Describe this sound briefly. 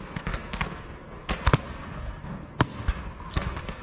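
Aerial fireworks display: shells bursting one after another in quick, irregular succession, many sharp bangs over a continuous low rumble.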